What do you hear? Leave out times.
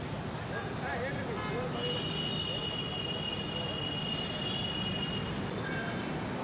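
Steady road traffic noise with vehicle horns sounding several times.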